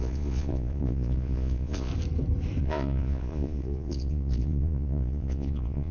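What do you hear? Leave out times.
Steady low hum of an idling vehicle engine.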